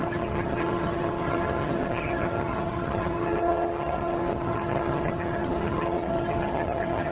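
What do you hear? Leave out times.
Diesel locomotive running, heard from inside the cab.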